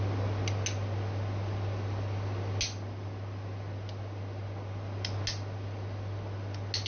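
Small sharp clicks and scrapes of a hand tool picking at the plastic inside of a Jouz 20 device's housing as it is cleaned out, about nine clicks scattered irregularly over a steady low hum.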